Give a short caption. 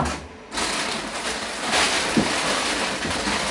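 Packing paper and plastic wrap rustling and crinkling as a computer case and its packing are pulled out of a cardboard box, with scattered knocks of cardboard and the case against the box and table.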